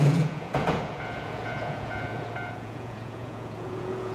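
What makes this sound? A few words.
level crossing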